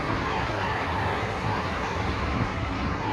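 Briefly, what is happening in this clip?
Steady traffic noise from a busy multi-lane highway, cars and trucks passing continuously with a constant low rumble.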